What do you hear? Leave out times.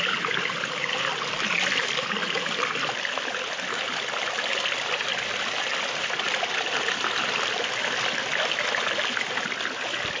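A steady stream of running water pouring and splashing onto halved napa cabbages in a basin as they are rinsed by hand.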